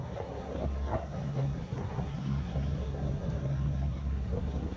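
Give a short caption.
A fast passenger ferry under way: the steady drone of its engines, swelling and easing, under the rush of water along the hull and gusts of wind buffeting the microphone on the open deck.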